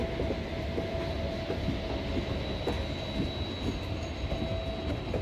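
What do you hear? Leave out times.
Passenger coaches of a departing train rolling past, their wheels clacking steadily over rail joints.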